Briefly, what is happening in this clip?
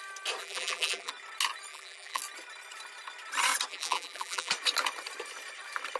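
Tools, a metal drawer slide and plywood being handled.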